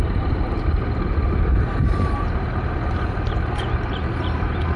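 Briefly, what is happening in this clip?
Wind buffeting the microphone, a steady uneven low rumble.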